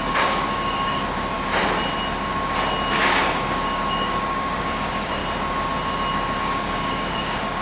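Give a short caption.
Steady loud machinery hum with a constant whine.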